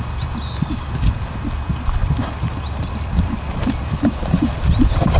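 A horse's hoofbeats trotting on grass: a steady run of dull thuds that grows louder near the end as the horse comes closer. A short high chirp is heard three times, about two seconds apart.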